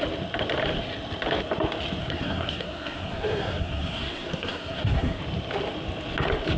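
A flat wooden spatula scraping the bottom of a heavy roasting pan, deglazing the browned turkey drippings with added liquid. Scattered scrapes and clicks sound over a steady hiss, with a few louder strokes near the end.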